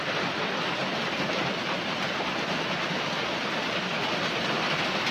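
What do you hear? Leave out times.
Heavy rain falling steadily: an even, unbroken hiss of a downpour.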